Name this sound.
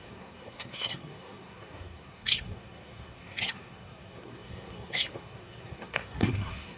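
budgerigar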